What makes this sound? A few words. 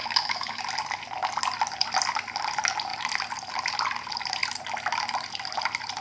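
water tap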